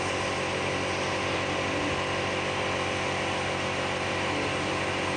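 Steady mechanical hum with a hiss over it, unchanging in pitch and level.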